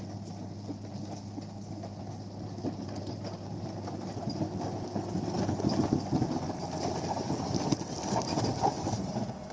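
Komatsu motor grader's diesel engine running steadily as the grader works a dirt road, its blade scraping and pushing loose soil and gravel. The crunching and rumble grow louder in the second half as the machine comes close.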